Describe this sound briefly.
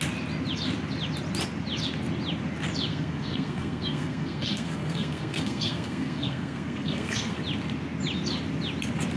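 Birds chirping, many short quick calls one after another, over a steady low background hum.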